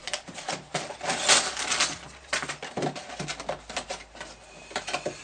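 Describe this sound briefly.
Small cardboard box being opened and handled: the flap torn and pulled open and the box turned about, with many irregular clicks, scrapes and rustles as the bagged bricks and instruction manual come out.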